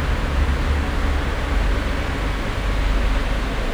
Altstadt, Düsseldorf, Deutschland - Düsseldorf, parking garage
Inside an almost empty parking garage. The deep resonating sound of car motors in the distant, steps and a car starting and exiting the level.
This recording is part of the exhibition project - sonic states
soundmap nrw - topographic field recordings, social ambiences and art places
8 November 2012, 17:15